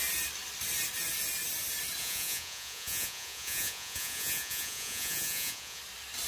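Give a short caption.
Clicks and knocks of a thin rod being set and clamped in a homemade vise.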